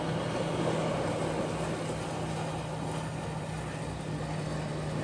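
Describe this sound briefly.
A steady, engine-like drone with a constant low hum, over a rushing wash of noise.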